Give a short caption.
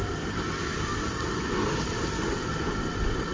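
Breaded crappie fillets sizzling and bubbling as they are dropped into hot oil in an outdoor fryer pot, over the steady rush of the propane burner beneath it.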